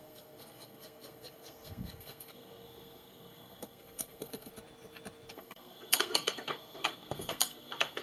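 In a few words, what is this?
hand tool handling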